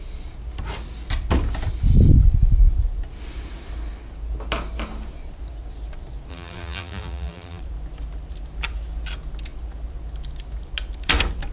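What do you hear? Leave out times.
Scattered clicks and taps of hands handling an iMac G3's metal-framed motherboard sled and its circuit boards.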